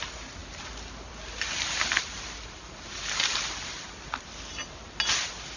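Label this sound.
raking weeds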